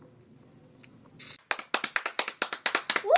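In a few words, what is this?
clapping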